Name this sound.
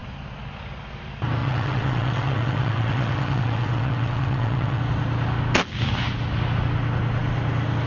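tank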